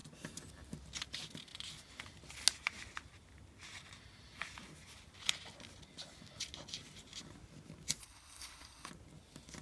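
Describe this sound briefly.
A sheet of origami paper being folded and creased by hand: soft rustling with many sharp crackles and clicks as fingers press and pinch the folds flat on a table.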